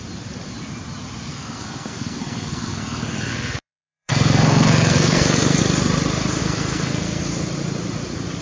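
Engine of a passing motor vehicle, a steady drone that builds slowly. The audio drops out for a moment about halfway, then the engine is at its loudest and gradually fades.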